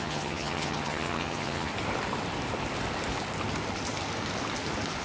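Heavy rain falling: a steady, even hiss with many small drop clicks running through it.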